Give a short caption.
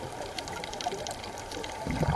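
Scuba diver breathing through a regulator underwater: a short hiss on each inhalation.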